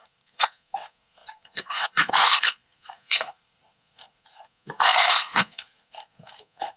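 Steel spoon and fork scraping and clinking against a ceramic plate while stirring a thick, gritty spice-and-gram-flour paste. The scrapes come in short irregular strokes, with two longer spells of mixing about two and five seconds in, then stop before the end.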